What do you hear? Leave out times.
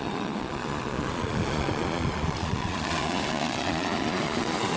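Small sea waves breaking and washing up a pebble beach.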